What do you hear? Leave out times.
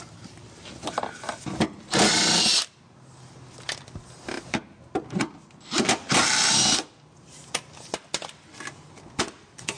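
Power ratchet spinning out the 12 mm bolts of an underbody plate in two short bursts, amid the clicks and clatter of tools being handled.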